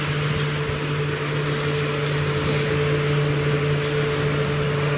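Motorboat engine droning steadily across the water, with a constant hiss behind it.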